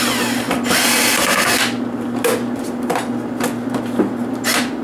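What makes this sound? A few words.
electric screwdriver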